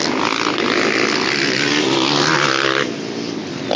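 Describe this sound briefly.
Several motocross motorcycles running and revving around a dirt track, their engine notes rising and falling as they ride past.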